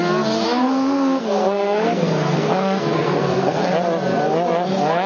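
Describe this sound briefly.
Several crosskart buggy engines revving hard together, their pitch rising and falling as they shift and pass.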